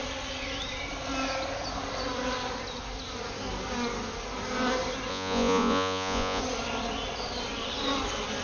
Soundscapes > Nature
ANMLInsc Bees Close GILLE HOFEFELD Oktava MK4012 BFormat 5.23 16-48-24
ambience, 3D, spatial, ambisonics